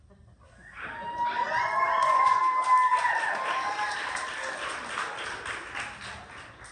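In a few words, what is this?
audience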